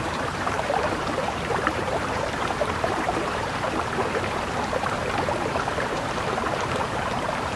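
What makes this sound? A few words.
rain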